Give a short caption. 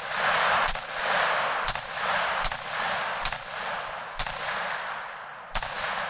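A PSA AR-10 rifle in .308 with a standard A2 birdcage flash hider, fired semi-automatically.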